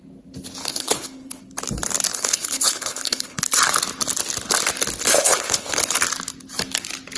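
Foil-and-plastic wrapper of a 2019 Prizm football trading card pack being torn open and crinkled by hand: a few soft handling clicks, then a dense crackling from about one and a half seconds in, busiest in the middle and dying away near the end.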